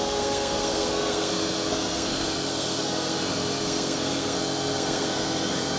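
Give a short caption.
Kärcher K5 Premium Home electric pressure washer running steadily under load: a steady motor-and-pump hum over the hiss of the high-pressure water jet.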